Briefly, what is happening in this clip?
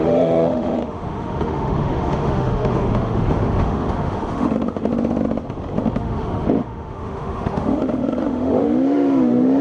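Enduro motorcycle engine at race pace on a dirt track, revving up and down through the gears, with several brief drops where the throttle is shut off.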